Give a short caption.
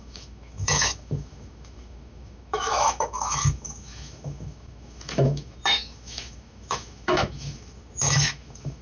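Stainless steel mixing bowl clinking and scraping irregularly as seasoned garlic stalks are tossed and mixed in it. Some of the knocks ring briefly.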